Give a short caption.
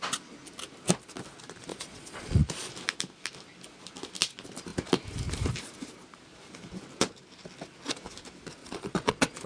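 A cardboard parcel in a clear plastic sleeve being handled and opened with a knife.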